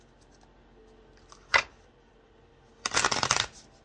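Tarot cards being shuffled by hand: a single sharp snap of cards about halfway through, then a quick riffle of the deck, a rapid run of flicks under a second long, near the end.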